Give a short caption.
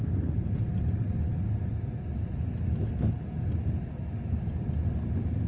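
Inside the cabin of a Skoda Octavia 1.9 TDI, a four-cylinder turbodiesel, engine and road noise while driving. The engine note rises and falls a few times as the car pulls away and changes speed.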